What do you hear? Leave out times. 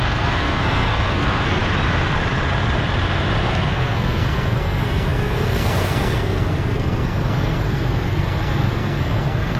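Steady road traffic noise.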